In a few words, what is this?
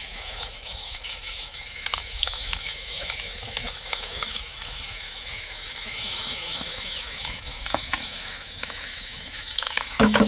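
scraping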